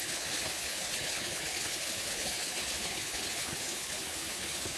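Steady rushing of water from the gorge's waterfall and river, an even hiss with no change. A few faint footsteps on concrete stairs sound over it.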